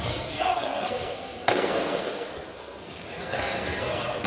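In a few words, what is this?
balloon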